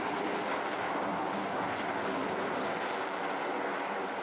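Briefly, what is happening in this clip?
Loud, steady jet engine noise from an F-22 Raptor's two afterburning turbofans as the fighter maneuvers overhead.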